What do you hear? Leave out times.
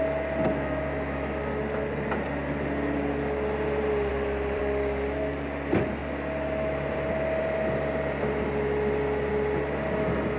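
Skid-steer loader running steadily.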